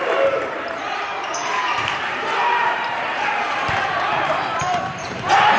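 Gymnasium crowd noise with many voices talking and a basketball bouncing on the court floor. The crowd gets suddenly louder about five and a half seconds in as a player goes up for a dunk.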